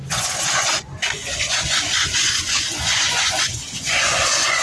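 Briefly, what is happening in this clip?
Orange plastic hand-pump pressure sprayer jetting water onto potted plants.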